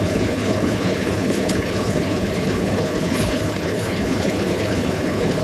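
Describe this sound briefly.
Steady hum from a gas stove and kitchen while a pot of water with squid tentacles heats on the burner.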